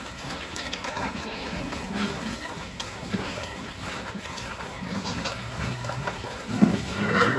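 A group of pigs eating from a trough: constant wet slurping and chomping, with a louder pig call near the end.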